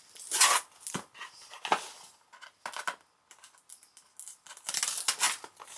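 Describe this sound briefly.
Hands tearing at the tape and flaps of a cardboard shipping box: a string of irregular scratchy rips and rustles.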